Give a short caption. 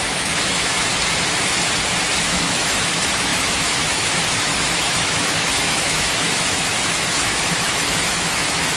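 Steady rain falling, an even hiss that keeps on without a break.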